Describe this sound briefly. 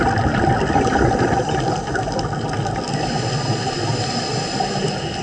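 Scuba diver breathing through a regulator underwater.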